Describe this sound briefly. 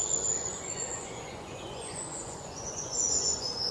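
Forest birds singing: a mix of chirps and short whistles, with a fast trill that comes again several times and is the loudest sound, over a faint steady background hiss.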